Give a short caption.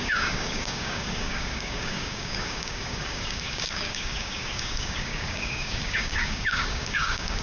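Wood campfire crackling with occasional sharp pops, over a steady low wash of surf.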